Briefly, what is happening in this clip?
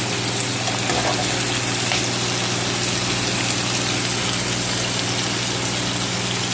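Flanken-cut beef short ribs and sliced onions sizzling in a frying pan, with metal tongs clicking against the pan now and then as the pieces are turned.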